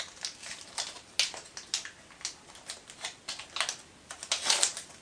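Small snack wrapper crinkling and crackling as it is picked open by hand: a run of short, irregular clicks, with a denser burst of rustling about four and a half seconds in.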